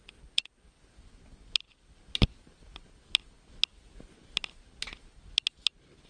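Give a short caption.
Snow being tipped and scraped from a metal bowl into a large stainless steel pot: crunching snow with irregular sharp clinks and knocks of metal on metal.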